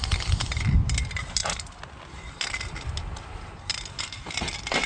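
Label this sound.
spray can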